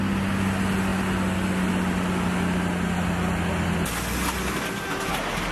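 A large vehicle engine idling, a steady low hum. About four seconds in it breaks off abruptly into a broader, rougher rumble of heavy vehicles.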